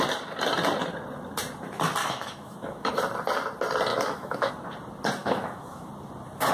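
Irregular clatter and rattling as a wall fan is taken apart by hand: the wire guard rattles and knocks and the plastic blade and housing click and scrape. There are sharper knocks about one and a half seconds in and again near the end.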